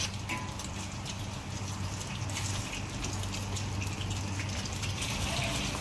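An egg frying in hot oil in a wok, sizzling with a dense crackle of tiny spattering pops. The sizzle eases a little in the middle and builds again near the end.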